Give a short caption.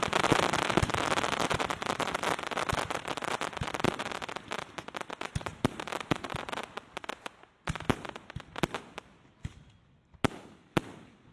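Aerial fireworks: a few separate shell bursts.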